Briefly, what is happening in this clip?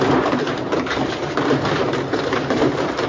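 Wrecked top-load washing machine running with broken fragments tumbling in its tub: a steady motor drone under a continuous, dense clatter of pieces knocking against the drum.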